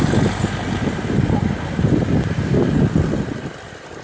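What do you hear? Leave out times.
Farm tractor engine running as it pulls a loaded trailer away.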